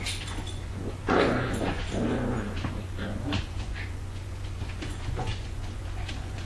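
A Labrador retriever and a Border Collie puppy play-wrestling: play growls and yips, loudest about one and a half seconds in, with scattered light clicks.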